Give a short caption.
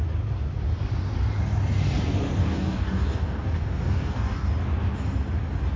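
Loaded log wagons of a freight train rolling steadily across an elevated rail bridge: a continuous low rumble with wheel clatter.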